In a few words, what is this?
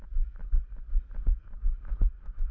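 footsteps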